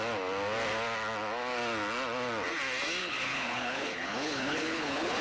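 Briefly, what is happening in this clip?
Two-stroke motocross dirt bikes running loud on a sand dune climb. The engine pitch rises and falls over and over as the riders work the throttle under load.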